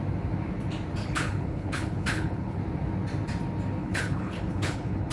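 Light plastic clicks and taps, about ten of them at irregular intervals, as tongs set baby bottle nipples and small accessories onto the plastic tray of a steam sterilizer.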